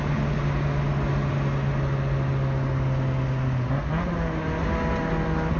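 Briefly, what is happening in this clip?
Honda Civic EG's B18 four-cylinder engine, breathing through a velocity-stack intake fed through the headlight opening, heard from inside the cabin under hard acceleration.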